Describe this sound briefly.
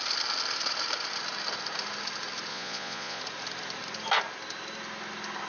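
Worn bearing in the serpentine belt tensioner pulley of a 1991 Ford F-150, spun by hand.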